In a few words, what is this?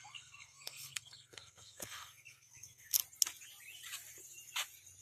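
outdoor ambience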